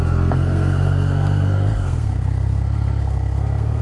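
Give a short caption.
Motorcycle engine running at low speed on a rough gravel track.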